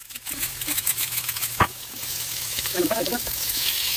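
Raw chicken thighs sizzling on an electric griddle, a steady frying hiss. A sharp click sounds about one and a half seconds in.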